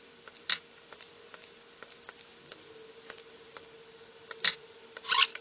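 Electric desoldering iron (solder sucker) giving a faint steady hum that grows a little stronger about halfway through. A few sharp clicks and taps come from the tool working the chip pins on the circuit board.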